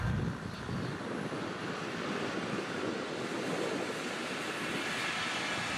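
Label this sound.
freight train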